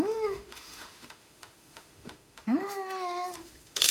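A person's voice ending a wavering hummed "mm-hmm", then a second short pitched call about three seconds in that rises and holds level.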